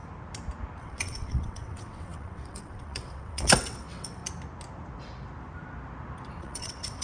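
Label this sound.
cordless ratchet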